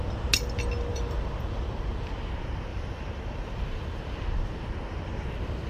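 Steady low rumble of running vehicle engines, with one sharp metallic clink about half a second in.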